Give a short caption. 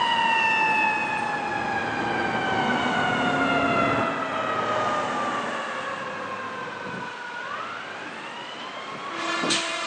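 Ambulance siren on a slow wail, rising and falling in long sweeps.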